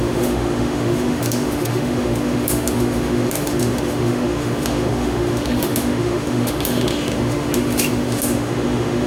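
Resin pendants being peeled and popped out of flexible silicone molds: scattered small sticky clicks and crackles as the silicone flexes and lets go, over a steady low hum.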